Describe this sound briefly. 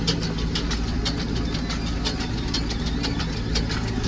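Tractor diesel engine running steadily, heard from inside the cab while towing a feed trailer over a paddock.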